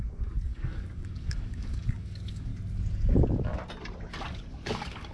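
Water trickling and splashing around a small fishing boat, with a few small knocks, over a steady low rumble.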